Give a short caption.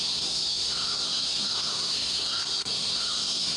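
Outdoor ambience dominated by a steady, high-pitched insect chorus.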